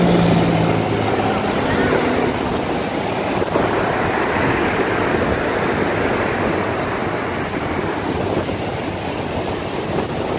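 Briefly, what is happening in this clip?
Ocean surf breaking and washing up the shore in a steady rush of foaming water.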